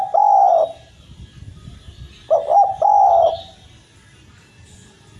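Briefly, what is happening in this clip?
Spotted dove (derkuku) cooing.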